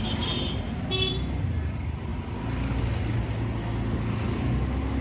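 Busy city street traffic: a steady low rumble of engines with motorbikes and cars passing close by. Short high horn toots come in the first second and again at about a second in.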